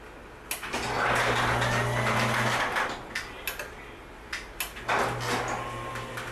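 Chamberlain C2212 chain-drive garage door opener responding to a newly programmed remote: a click, then its motor runs with a steady hum for about two seconds, and a few seconds later it clicks on and runs again.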